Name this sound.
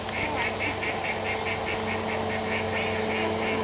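ducks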